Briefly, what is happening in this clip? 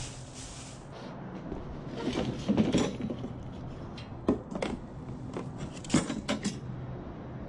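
Household items being rummaged through and handled: rustling with scattered knocks and clunks.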